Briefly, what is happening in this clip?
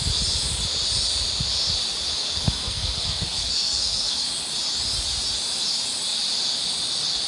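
A chorus of cicadas singing in a steady, continuous high-pitched drone with a shimmering pulse.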